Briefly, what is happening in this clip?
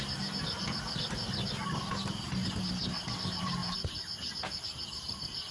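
Insects chirping in repeated pulsing trains, with a few light knocks from bamboo poles being handled.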